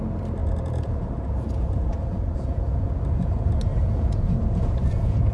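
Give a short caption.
Jeep Renegade driving on a gravel track, heard from inside the cabin: a steady low engine and road rumble, with a few sharp clicks scattered through it.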